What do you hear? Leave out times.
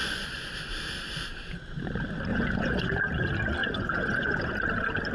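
A scuba diver breathing underwater through a regulator.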